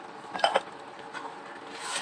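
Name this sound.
stirring spatula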